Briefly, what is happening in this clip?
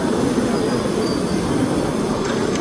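Steady low din of a busy exhibition hall, an even rumbling noise with a few faint, short high tones.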